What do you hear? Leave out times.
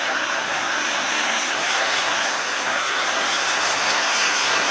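Distant jet engine noise from a Boeing 737-800 freighter moving on the airfield.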